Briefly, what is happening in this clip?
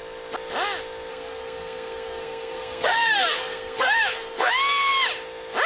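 Handheld electric power tool, drill-type, run in trigger bursts with its whine rising and falling in pitch as the speed changes.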